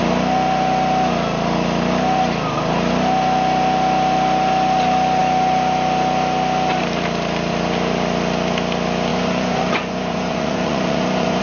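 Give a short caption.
Eastonmade hydraulic log splitter's engine running with a steady, constant tone while splitting firewood.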